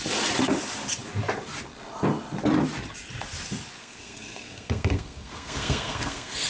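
A 2016 15-inch MacBook Pro being lifted out of its cardboard box and handled on a table: a series of knocks and rubs, the loudest about two and a half seconds in and another sharp knock about four and a half seconds in.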